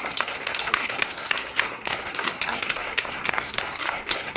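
Audience applauding: many hands clapping steadily, dying away just after the end.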